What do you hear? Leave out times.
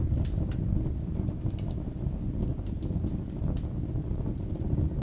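Wood fire crackling in a fireplace, with irregular sharp pops and snaps over a steady deep rumble.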